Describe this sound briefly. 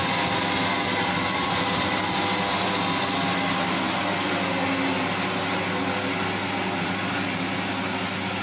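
Miele W 425 front-loading washing machine coming down from a spin.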